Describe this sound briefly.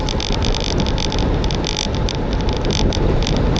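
Wind buffeting the microphone of a bike-mounted camera on a road bike descending at around 50 km/h: a loud, steady rushing rumble with a constant crackle over it.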